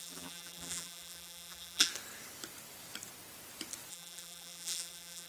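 Small hand pruners snipping preserved shrub roots: one sharp snip about one and a half seconds in, with a few fainter clicks and soft rustling as the root material is handled.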